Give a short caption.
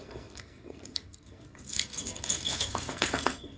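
Close-up eating sounds: chewing rice and chicken curry.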